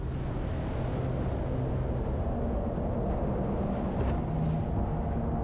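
Motorboat engine running steadily under way, with wind and water noise rushing over it.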